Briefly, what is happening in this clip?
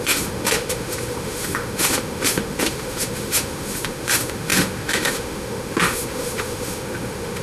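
A tarot deck being shuffled by hand.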